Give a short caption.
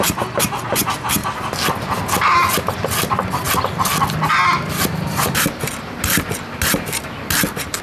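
Cleaver chopping on a wooden cutting board.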